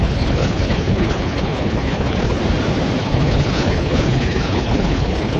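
Wind buffeting the microphone in a steady rumbling rush, over waves breaking on the shore.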